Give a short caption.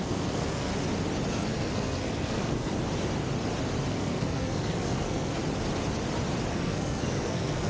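Mountain creek rushing in white water over boulders and small cascades: a steady, unbroken water noise.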